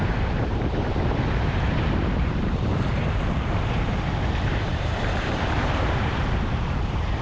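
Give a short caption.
Sea surf breaking and washing over shoreline rocks, with wind buffeting the microphone: a steady, even rush of noise.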